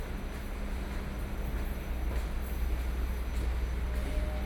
Songshan Airport Station, Songshan District - MRT stations
9 November, ~13:00